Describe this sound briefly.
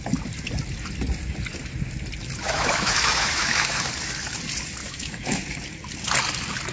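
Water splashing and sloshing in several separate bursts as a man wades chest-deep inside a bamboo-slat fish-trap pen.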